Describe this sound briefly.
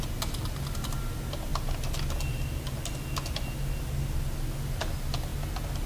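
Typing on a computer keyboard: irregular keystrokes as a line of text is typed, over a steady low hum.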